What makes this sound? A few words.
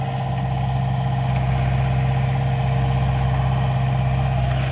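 excavator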